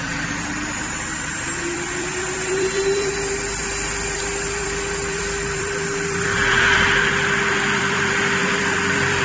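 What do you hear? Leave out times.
CNC router's electric spindle spinning up.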